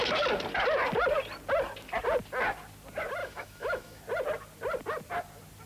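German shepherd dogs barking in a quick series of short barks, loud and overlapping at first, then spaced out and fading.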